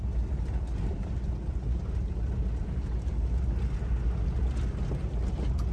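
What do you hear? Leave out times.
In-cab noise of a Land Rover Discovery with a 200Tdi turbo diesel driving over a rough dirt trail: a steady, loud low engine drone, with knocks and rattles from the bumpy track.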